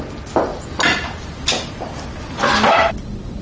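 A handful of short, scattered clinks and knocks of dishes and cutlery being handled at a dinner table, the loudest near the end.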